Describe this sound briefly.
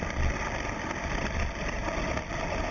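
Skis running fast over packed snow, picked up through a camera mounted on the ski itself: a loud, continuous rushing rumble that rises and falls unevenly with the snow surface, with occasional knocks.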